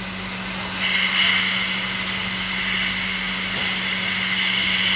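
Hot-air rework station blowing a steady hiss onto a circuit board, heating the solder to fit a replacement diode. It comes in about a second in and cuts off suddenly at the end.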